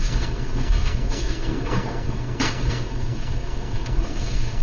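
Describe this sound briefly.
Plates and cutlery clinking and scraping: scattered light knocks.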